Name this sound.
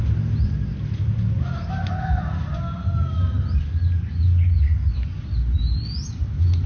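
rooster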